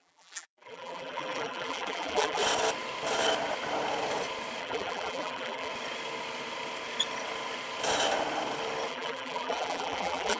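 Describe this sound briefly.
Milling machine end mill cutting a slot into a steel angle: steady spindle and motor tones under a scratchy cutting sound.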